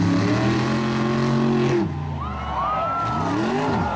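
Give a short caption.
Lifted mud truck's engine at full throttle, climbing in pitch as it charges through the mud.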